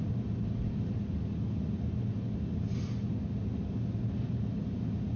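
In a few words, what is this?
rifle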